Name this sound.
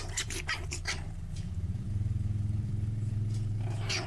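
puppy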